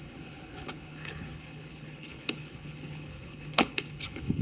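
Screwdriver tip clicking against the plastic housing of a Honda Activa's indicator switch as the old switch is pried out of the handlebar cover: a few sharp, separate clicks over a steady low hum, with a low thump near the end.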